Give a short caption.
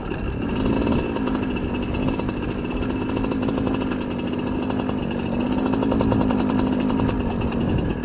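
Honda CR125's single-cylinder two-stroke engine running at low revs under light throttle, its pitch wavering as the throttle is worked.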